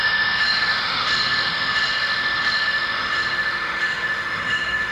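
Sound-equipped MTH HO-scale ES44AC model diesel locomotives running, their onboard speakers playing a steady diesel engine sound heard mostly as a whine. A faint tick comes about every two thirds of a second.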